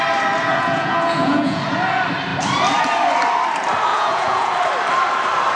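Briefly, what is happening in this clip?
Basketball game sound in a gym: the ball bouncing on the hardwood floor, sneakers squeaking in short chirps, and a crowd and players' voices throughout.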